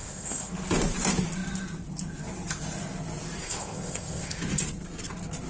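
Scattered sharp clicks and knocks over a steady low hum: a few about a second in, and a louder single click near the end.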